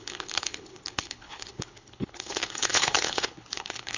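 Foil wrapper of a Topps baseball card hobby pack being torn open and crinkled by hand. Scattered crackles come first, then denser, louder crinkling from a little past halfway.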